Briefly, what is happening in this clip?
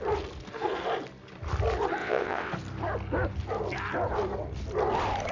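A pack of hounds snarling and growling as they tear at a man. A low steady hum runs underneath.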